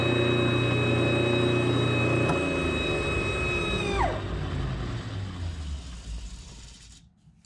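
Metal lathe running with a compressed-air pencil grinder whining in its tool post. A click a little over one and a half seconds in stops the lathe motor, which coasts down. About a second and a half later the grinder is shut off and its high whine drops away quickly.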